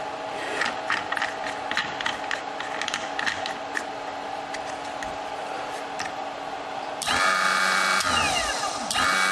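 Clicks and rattles of a foam RC-car tyre being fitted and tightened onto the axle of a Hudy tire truer. Then the truer's electric motor runs twice in short bursts of about a second each, each ending in a falling whine as it spins down.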